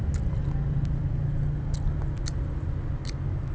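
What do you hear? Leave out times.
Close-up chewing and biting on fried chicken, with scattered small crunches and mouth clicks, over a steady low rumble.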